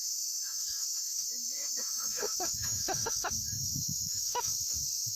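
Steady, high-pitched chorus of insects in the grass. From about two seconds in, a low rumble of wind on the microphone joins it, along with short bursts of laughter.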